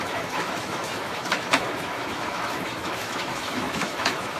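Sheets of paper rustling as they are handled, with two short sharp crackles about one and a half seconds in and another near the end, over a steady hiss.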